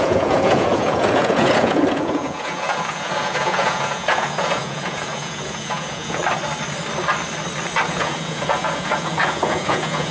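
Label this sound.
steam locomotive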